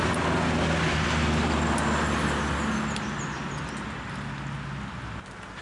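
A motor vehicle's engine hums steadily with road noise, loudest in the first few seconds and fading away after about five seconds.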